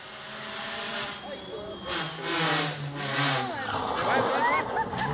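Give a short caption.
Rally cars on a gravel stage coming through one after another, their engines revving up again and again as they climb through the gears.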